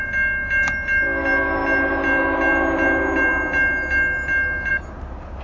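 Railroad grade-crossing warning bells ringing in a rapid steady clang, nearly three strokes a second, while the gates lower, then cutting off a little over four and a half seconds in once the gates are down. Just under one and a half seconds in, the horn of the approaching Norfolk Southern train sounds one held chord for about two seconds.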